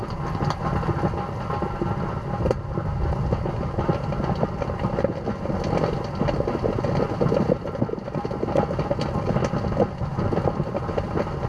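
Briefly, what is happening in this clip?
Violent tornadic wind and heavy rain buffeting a storm-chasing vehicle, heard from inside the cabin: a constant deep, rumbling rush with many sharp clicks and knocks from rain and debris striking the windshield and body.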